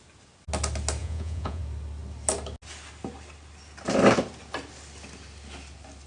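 Small clicks and plastic rattles as a lawnmower's plastic fuel tank and its fuel line are worked free and lifted off the engine, with a louder scrape about four seconds in.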